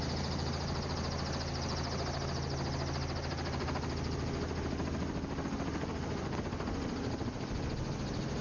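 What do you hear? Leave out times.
Small helicopter's rotor and engine running loud and steady, heard close up by the open cabin door as it lifts off and hover-taxis low over the tarmac.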